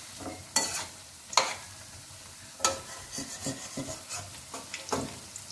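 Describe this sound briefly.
Ripe-jackfruit pakoras deep-frying in oil in a stainless-steel kadhai, a steady sizzle, while a steel spatula stirs them and knocks and scrapes against the pan in a string of sharp clinks.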